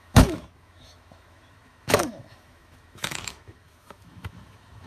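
Plastic fingerboard flicked into kickflip attempts and smacking down on a tabletop: sharp clacks, the loudest about half a second in, two more around two and three seconds in, then a few light taps.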